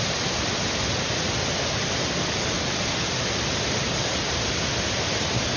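Waterfall pouring over a rock ledge into a shallow pool: a steady, even rush of water.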